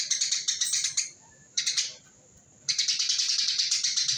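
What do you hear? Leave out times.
Eurasian tree sparrow singing 'tembakan rapet': bursts of rapid-fire, tightly packed chattering notes, separated by short pauses.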